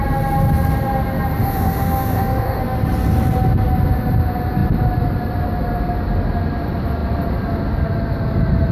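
Fire truck's mechanical siren winding down: one steady tone, falling slowly in pitch, fading as the truck pulls away. Low traffic rumble underneath.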